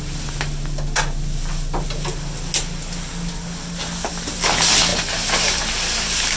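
A steady low hum in a small tiled bathroom, with scattered light clicks of handling. There are two short rustles in the second half as a plastic shower curtain is pushed aside.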